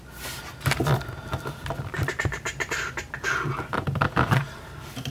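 Hard plastic transforming robot toy being handled: a run of irregular short clicks and snaps as its parts are pushed and set into place.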